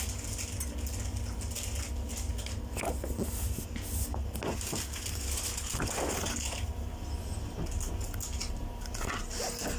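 Paper timetable leaflets being handled and shuffled, rustling, with a few sharp taps about three, four and a half and nine and a half seconds in.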